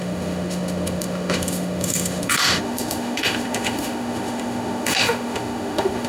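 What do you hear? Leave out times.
A chef's knife chopping and mincing fresh ginger on a wooden cutting board, over a steady low hum.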